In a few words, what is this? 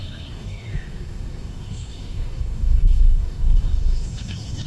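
songbird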